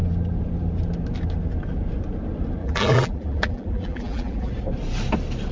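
Steady low hum of a parked minivan idling, heard from inside the cabin, with small handling clicks. A short rustle comes about two and a half seconds in, followed by a sharp click.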